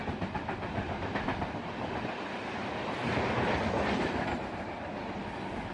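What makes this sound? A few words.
train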